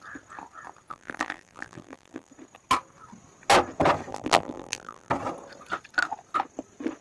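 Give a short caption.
Close-up crunching and chewing of baked terracotta clay from a clay cup: a dense run of sharp, crisp crunches and cracks as pieces are bitten and ground between the teeth.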